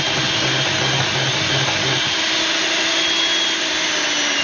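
Hamilton Beach electric hand mixer switched on right at the start and running steadily with a motor whine, its steel beaters whipping coconut cream in a glass bowl.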